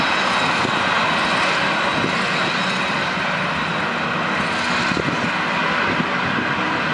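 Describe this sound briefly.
Claas Jaguar 970 self-propelled forage harvester chopping wheat for silage, its engine and chopping drum under load in a steady drone with several steady tones in it, while a tractor pulling the dumper trailer runs alongside.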